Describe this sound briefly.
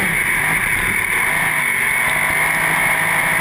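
Two-barrel-carburetted sprint car V8 running hard, heard from inside the open cockpit. The engine note holds steady.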